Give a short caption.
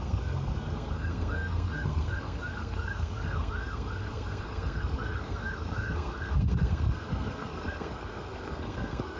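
An emergency vehicle siren yelping.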